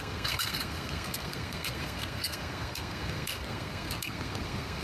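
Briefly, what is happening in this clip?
Steady light rain falling on a canvas tarp, with scattered clicks and knocks of camp gear being handled: a single-burner gas stove and its canister set up on a metal mesh table, and a clay pot set down on the burner.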